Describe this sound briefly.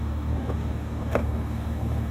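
Aston Martin V12 Vantage S's naturally aspirated 6.0-litre V12 idling steadily, with a deep, even exhaust note.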